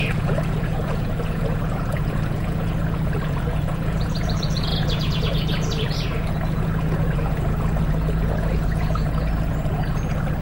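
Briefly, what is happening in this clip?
Small songbirds singing.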